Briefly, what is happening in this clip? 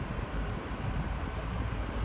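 Steady, loud running noise of a Concarril NS-88 rubber-tyred metro train, heard from inside the car as it travels through a tunnel: a deep rumble with a faint whine above it.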